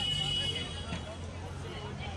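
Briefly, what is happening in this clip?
Busy city street noise with a loud amplified low voice, likely a street performer, rising and falling in pitch and holding long notes.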